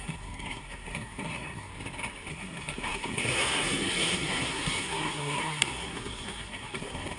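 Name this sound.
jet ski engine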